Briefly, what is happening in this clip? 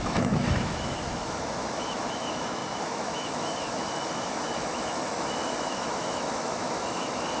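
Many hand-held bamboo tube fireworks (tezutsu hanabi) spraying sparks at once: a loud, steady rushing hiss.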